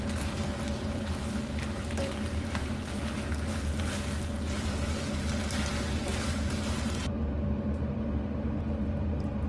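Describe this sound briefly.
Sausages and chopped vegetables sizzling in a hot wok while a spatula stirs and scrapes them, with small clicks against the pan. The sizzle steps abruptly louder or quieter a few times.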